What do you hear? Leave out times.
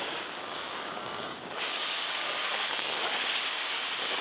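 Husqvarna WR300 two-stroke enduro engine pulling through the gears, its revs rising again and again. Loud rushing wind and road noise covers it at speed.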